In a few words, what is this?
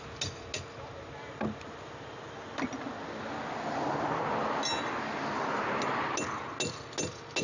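hammer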